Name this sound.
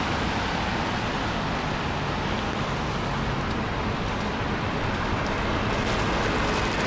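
car traffic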